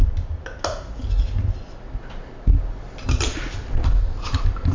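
Spice shaken from a small jar over raw chicken in a glass bowl: a few short shaking strokes and light clicks of the jar, over a steady low hum.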